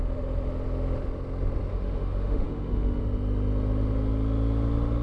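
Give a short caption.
BMW R1200GS LC's boxer-twin engine running on the road over a steady rush of noise.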